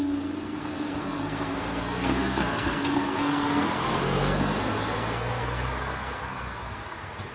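A car drives across a level crossing, its engine and tyres passing close by and then fading away. A steady hum from the full barriers as they finish rising stops about halfway through.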